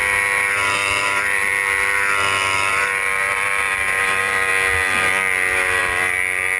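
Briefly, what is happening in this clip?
Race runabout's engine running flat out at a high, steady pitch that wavers slightly now and then, with a rush of water under it, heard from inside the cockpit.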